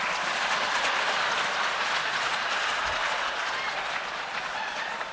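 Audience applauding after a comedy punchline, a dense even clatter of clapping that slowly dies down toward the end.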